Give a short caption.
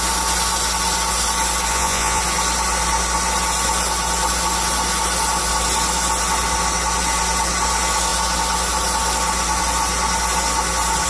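Abrasive paper hissing steadily against a wooden pen blank spinning on a wood lathe, over the lathe motor's steady hum.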